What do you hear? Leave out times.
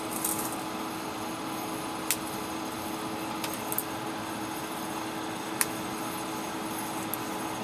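Steady mechanical hum of an appliance running inside a camper van, holding a few fixed tones.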